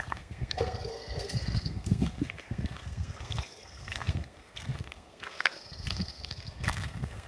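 Footsteps crunching on a gravel road at a steady walking pace, about two steps a second.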